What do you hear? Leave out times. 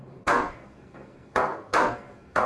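A few people clapping.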